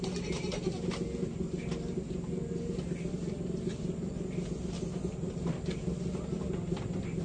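Goat licking and nibbling at a hanging lick block, giving scattered soft taps and clicks over a steady low hum.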